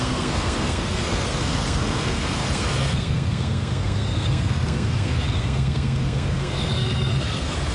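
Heavy rain hissing steadily, mixed with the low rumble of traffic on wet roads; the hiss changes character abruptly about three seconds in.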